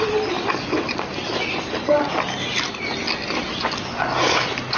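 Close-miked eating by hand: fingers gathering and pressing rice on a banana leaf, then wet mouth clicks and chewing as a handful goes into the mouth near the end.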